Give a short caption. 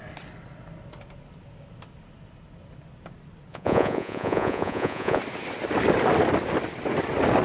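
A steady low rumble of a ship in heavy seas, muffled as heard from inside a cabin, with a few sharp clicks.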